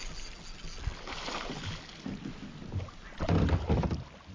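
Water splashing and knocking around a kayak as a hooked bass is fought beside the boat, with a louder rush about three and a half seconds in.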